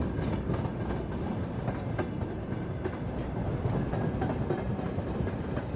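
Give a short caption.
TEM14 diesel shunting locomotive running past close by.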